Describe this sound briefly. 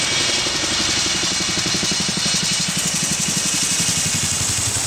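CH-47 Chinook tandem-rotor helicopter at close range.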